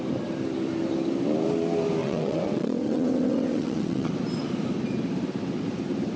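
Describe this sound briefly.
Honda ADV 160 scooter's single-cylinder engine running while riding in traffic.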